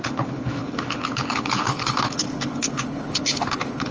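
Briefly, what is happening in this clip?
Irregular small clicks and taps of plastic and metal as the parts and tools of an opened-up netbook are handled, over a low steady hum.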